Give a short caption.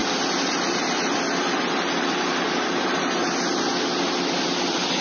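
Borewell drilling rig and its truck-mounted air compressor running loud and steady, an even machine din.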